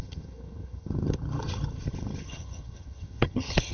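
Domestic cat purring right into a clip-on lavalier microphone held up to it, strongest from about a second in and fading after about two seconds. Sharp knocks from the mic being handled and rubbed by the cat come through several times.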